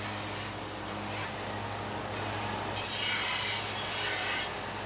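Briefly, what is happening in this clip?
Aluminum frying pan bodies pressed against spinning abrasive wheels and belts.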